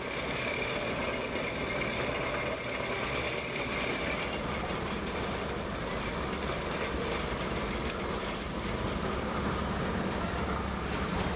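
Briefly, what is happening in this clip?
BR Class 101 diesel multiple unit's underfloor diesel engines running as the train pulls away from the platform.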